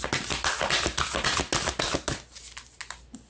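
A deck of oracle cards being shuffled by hand: a quick run of card slaps for about two and a half seconds, then a few faint taps.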